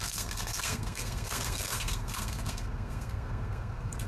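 Plastic wrapper of a Panini Mosaic football card pack crinkling as it is torn open and the cards pulled out, in a run of short crackly bursts that die away about three seconds in.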